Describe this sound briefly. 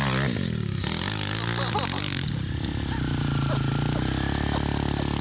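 Big-bore Kawasaki KLX110 pit bike's single-cylinder four-stroke engine revving up and down in hard bursts as it climbs a steep dirt bank.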